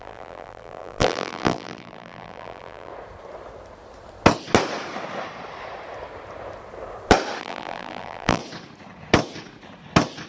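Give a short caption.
Consumer fireworks cake firing: sharp bangs of shells bursting, each trailed by a fading crackling hiss.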